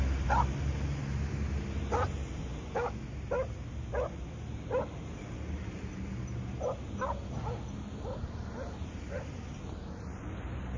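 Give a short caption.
A dog barking in short, sharp yaps, in several bursts of three to six, over a steady low rumble.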